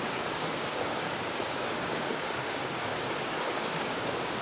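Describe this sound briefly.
Steady rush of flowing water from a mountain stream and waterfall, an even hiss that does not change.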